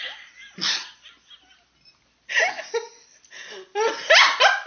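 A woman laughing: breathy laughs at first, then a louder run of quick laughs about four seconds in.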